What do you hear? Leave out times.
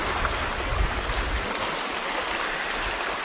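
Small sea waves lapping and washing over shoreline rocks: a steady hiss of moving water, with a few brief low rumbles.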